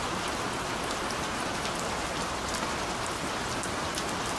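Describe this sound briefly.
Steady rain falling, a constant hiss with scattered sharp drop ticks.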